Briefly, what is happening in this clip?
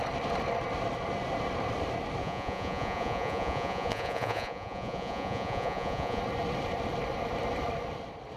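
Steady rush of wind over a bike-mounted camera's microphone, with road-bike tyres rolling on tarmac, while riding along a country lane at speed. It dips briefly a few times.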